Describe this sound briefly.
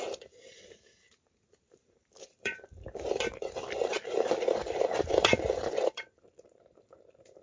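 A ladle stirring nettle soup in a pot and scraping and clinking against its side, in two spells.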